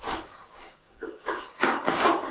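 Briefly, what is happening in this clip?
Fabric rustling and rubbing in irregular bursts as a sewn cloth bag and its lining are turned right side out by hand.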